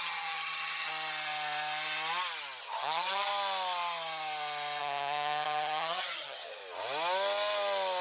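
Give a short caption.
Stihl MS170 chainsaw's small two-stroke engine running at high revs while cutting through a log.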